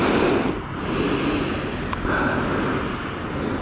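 Wind rumbling on the microphone, with two breaths close to the mic in the first two seconds.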